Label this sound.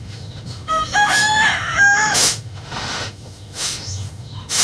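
shovel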